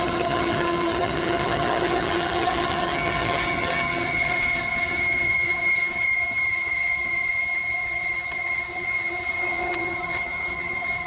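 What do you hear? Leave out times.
Amtrak Pacific Surfliner passenger train arriving.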